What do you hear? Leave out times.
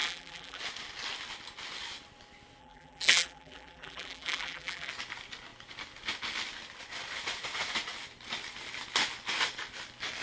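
Clear plastic bag crinkling and rustling in irregular bursts as carbon-fibre quadcopter frame plates are slid out of it.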